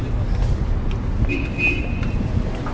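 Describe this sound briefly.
Street traffic: a steady low engine rumble of motor vehicles close by.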